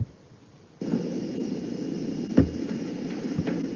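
A light click, then about a second in a steady hiss and hum of room noise begins as a home webcam recording starts playing, with one soft knock in the middle and a faint tick near the end.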